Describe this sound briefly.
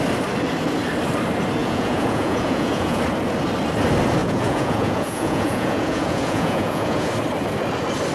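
Intermodal freight train passing close by: trailer-carrying flatcars roll steadily with a continuous rumble and rattle, and the wheels click over the rails.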